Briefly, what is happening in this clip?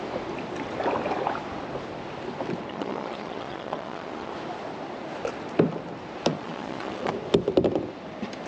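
Water splashing and lapping along a kayak hull as the kayak is paddled, swelling and easing with the strokes.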